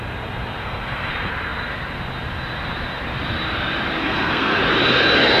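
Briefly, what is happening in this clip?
Airbus A300-600 freighter's two Pratt & Whitney PW4158 turbofan engines on landing approach.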